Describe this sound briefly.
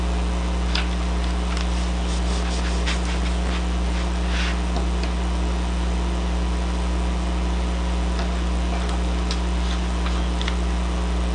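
A steady low hum, with a few faint, scattered rustles and taps of paper strips being laid and pressed flat by hand on a diamond painting canvas.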